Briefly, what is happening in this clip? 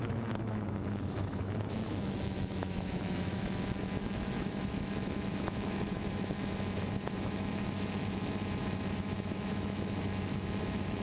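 Multirotor drone's motors and propellers humming steadily.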